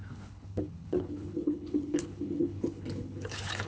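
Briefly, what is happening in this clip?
Liquid being poured from a plastic jug into a hose-end sprayer bottle, with uneven splashing over a steady low hum.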